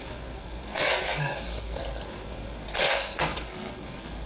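Crosman M4-177 multi-pump air rifle being pumped by hand, two pump strokes about two seconds apart, each a sharp clack followed by a softer click, charging the rifle's air reservoir before a shot.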